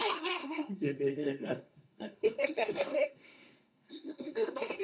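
A baby laughing in repeated fits of giggles while a cat licks its toes. About a second in, a lower voice laughs along briefly.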